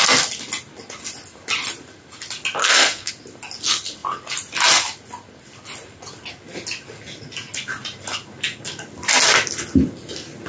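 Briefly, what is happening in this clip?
People eating with their hands: crisp fried papad cracking and crunching as it is broken and chewed, mixed with chewing and mouth noises, in irregular sharp crackles with several louder crunches.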